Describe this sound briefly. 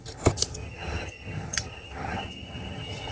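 Shrink-wrapped plastic Blu-ray case being handled and turned over in the hand.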